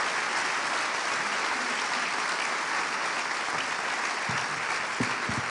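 Audience applauding steadily at the end of a talk. A few low thumps sound about four and a half to five and a half seconds in.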